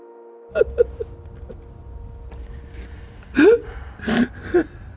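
A man sobbing in grief: short catching whimpers, then a loud rising wail about three and a half seconds in, followed by gasping, sobbing breaths.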